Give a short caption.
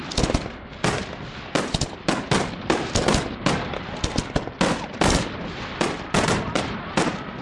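Fireworks display: aerial shells bursting in quick succession.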